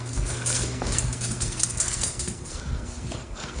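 Light, irregular patter and clicking of a pet skunk's claws on a hard laminate floor, mixed with a person's flip-flop footsteps, over a faint steady low hum.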